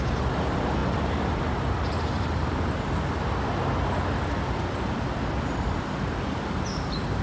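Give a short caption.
Steady hum of distant road traffic, with small birds chirping faintly now and then.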